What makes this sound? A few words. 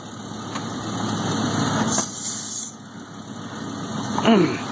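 tire valve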